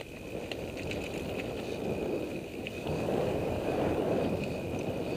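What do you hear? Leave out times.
Mountain bike riding fast down a dirt trail: a steady rush of tyres on dirt, with scattered small rattles and clicks from the bike.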